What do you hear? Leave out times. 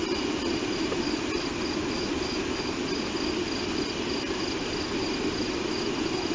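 Night insects, likely crickets, calling continuously: a high, rapidly pulsing trill with fainter steady calls at lower pitches, over a steady low hiss.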